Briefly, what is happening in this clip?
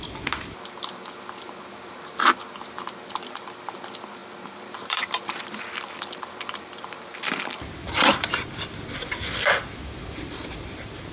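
Pages of a paper instruction booklet being turned and handled: soft rustling and crackling, with a handful of sharper paper crackles scattered through.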